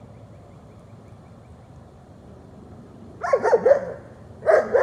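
A dog barking in three quick volleys of several barks each, starting about three and a half seconds in.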